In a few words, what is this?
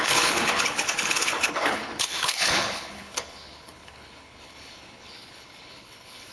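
sewing machine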